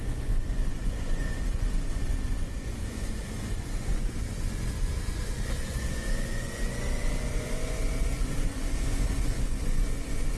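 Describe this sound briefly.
Kawasaki Z400's parallel-twin engine running under way.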